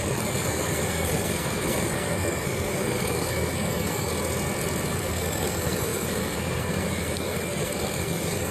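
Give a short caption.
Case compact track loader's diesel engine running steadily while its hydraulic Kubota SC4072 brush cutter spins and mows tall grass, a constant engine drone with a steady high whine over it.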